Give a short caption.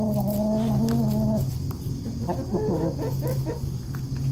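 Chickens calling.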